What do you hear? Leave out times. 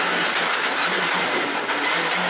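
Rally car engine and gravel noise heard from inside the cabin at speed, the engine note stepping up and down in pitch through gear changes.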